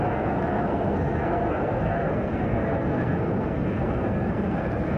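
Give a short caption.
Jet airliner engines running loud and steady, with a high whine that slowly falls in pitch.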